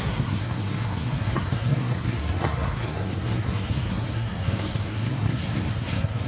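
Steady, high-pitched insect chorus over a continuous low rumble.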